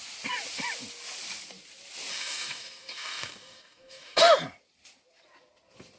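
Fresh-cut alfalfa rustling as it is pulled apart and spread by hand along a wooden feed trough. About four seconds in there is one short, loud vocal sound that drops in pitch, from the man or a goat.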